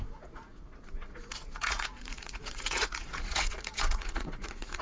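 A trading card pack's wrapper being torn open and peeled back by hand: a run of crinkling and tearing rustles that builds about one and a half seconds in, with the sharpest crackle about four seconds in.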